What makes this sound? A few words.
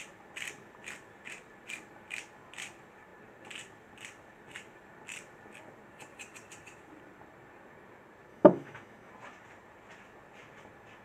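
salt grinder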